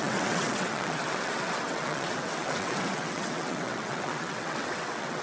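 Adriatic sea surf: small waves washing against rocks and drawing back, a steady, even wash.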